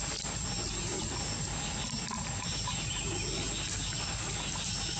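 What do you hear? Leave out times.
Outdoor forest ambience: a steady hiss with a faint high chirp repeating at an even pace, and a few sharp clicks.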